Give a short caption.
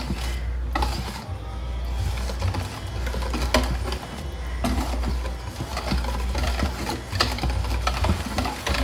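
Irregular light clicks and knocks of kitchen work, such as utensils and containers being handled, over a low steady hum.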